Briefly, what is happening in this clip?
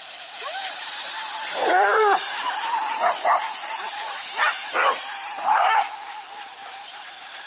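Several dogs barking and yipping in short, scattered bursts, excited by chasing a remote-control car. Some calls are sharp high yips and others lower barks.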